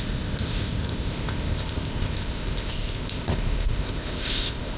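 Plastic action figure being handled and posed: a few light clicks and taps of its hard plastic parts and accessories, over a steady low hum.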